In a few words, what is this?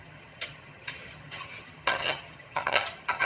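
cutlery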